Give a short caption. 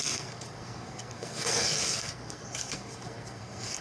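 Work knife cutting through cow leather to trim it flush with the board.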